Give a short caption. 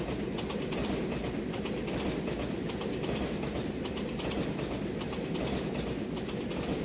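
A twelve-car EMU3000 electric multiple unit rolling past close by: a steady, loud rumble of wheels on rails with a dense run of clicks over the rail joints.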